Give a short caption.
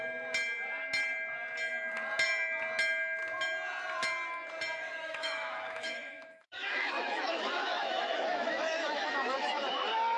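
Temple bell ringing continuously during an aarti.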